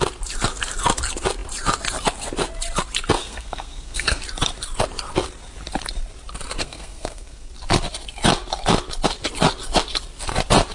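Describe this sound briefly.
Close-miked crunching and chewing of frozen ice chunks coated in green powder, a rapid run of sharp crunches as each spoonful is bitten through.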